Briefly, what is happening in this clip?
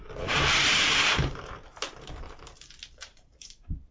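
White vinyl wrap sheet rustling and crinkling under the hands as it is rolled around a plastic tube, with small taps and clicks.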